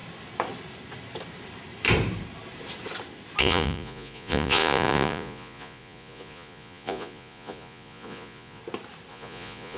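Irregular knocks and clatters, about a dozen, the loudest about two, three and a half and four and a half seconds in.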